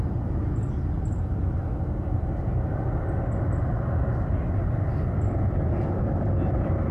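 Boeing 737 MAX 8 on final approach, its CFM LEAP-1B turbofans a steady low engine noise that grows a little louder toward the end as the jet comes closer.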